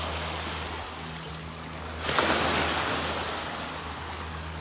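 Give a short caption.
Small waves washing in over shoreline rocks, swelling and receding several times, over a steady low hum.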